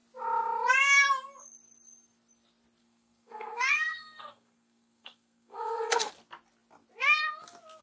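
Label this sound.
cat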